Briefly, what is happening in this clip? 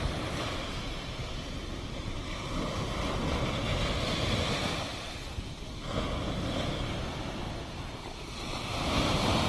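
Small sea waves breaking and washing up a sandy shore: a continuous surf hiss that swells and eases with each wave.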